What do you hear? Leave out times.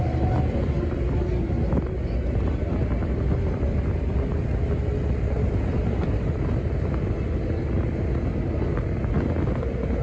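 A 1990s Sydney bus heard from inside its cabin while travelling at speed.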